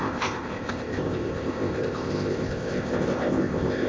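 Freight train of loaded tank cars rolling slowly past: a steady rumble of steel wheels on rail, with a sharp click a little under half a second in.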